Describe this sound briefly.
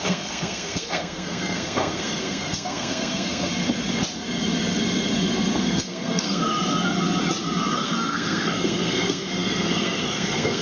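Great Western Hall-class steam locomotive No. 6989 Wightwick Hall easing slowly into a platform and standing there, with steady steam hissing and irregular metallic knocks.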